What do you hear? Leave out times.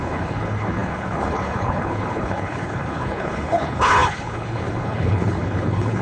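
Diesel freight locomotive engine running with a steady low drone.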